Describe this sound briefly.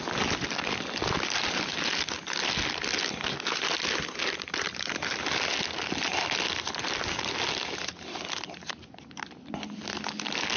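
A clear plastic bag and soft-plastic bait packs crinkling and rustling as hands rummage through them, in irregular crackly handling noise.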